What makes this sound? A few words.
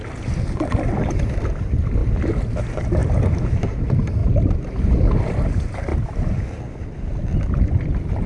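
canoe paddling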